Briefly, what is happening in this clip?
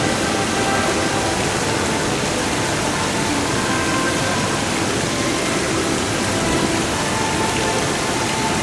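Steady, even hiss of a large airport terminal hall's air-handling and room ambience, with faint, scattered traces of distant voices.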